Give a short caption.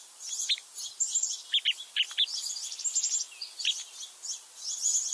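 Many small songbirds chirping and twittering together in a steady high chatter, cut through by frequent sharp, downward-sweeping chirps, with a fast run of them late on.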